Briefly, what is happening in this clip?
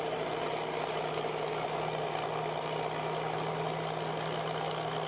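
Tracked combine harvester running steadily as it harvests, a continuous engine hum with a constant low tone under the noise of the machinery.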